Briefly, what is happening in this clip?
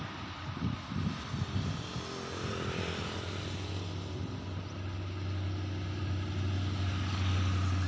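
Diesel locomotive hauling a passenger train past.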